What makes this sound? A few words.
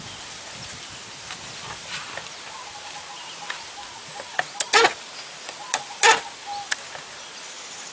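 clicks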